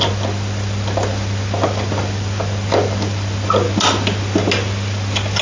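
Master Lock 5401 key safe being opened: small irregular clicks as its four combination dials are rolled, then a sharper, louder click about three and a half seconds in as the release is worked and the door comes open, with another click near the end.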